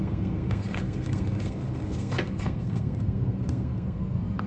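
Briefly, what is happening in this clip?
A paper user manual being handled and its pages flipped: scattered soft rustles and light clicks of paper, over a steady low hum.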